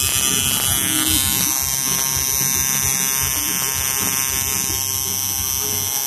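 Coil tattoo machine running with a steady electric buzz.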